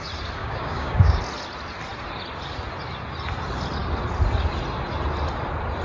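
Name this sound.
outdoor ambience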